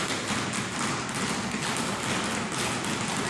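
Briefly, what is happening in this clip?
Basketballs bouncing continuously on a court, many thumps overlapping, with indistinct voices mixed in.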